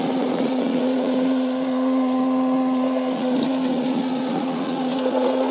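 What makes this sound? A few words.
tractor engine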